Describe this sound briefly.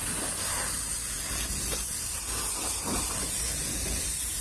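High-pressure water jet from a pressure-washer wand hitting the rear of a tanker trailer: a steady, loud hiss of spray that does not let up.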